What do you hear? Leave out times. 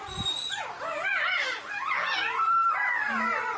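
Four-day-old Barbado da Terceira puppy crying in a continuous run of high, rising-and-falling squeals and whimpers as it is held and handled for early neurological stimulation exercises.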